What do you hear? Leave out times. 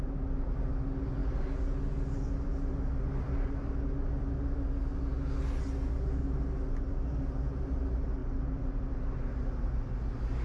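Car driving in traffic: a steady engine hum and road noise, with a few brief swells of noise from passing traffic.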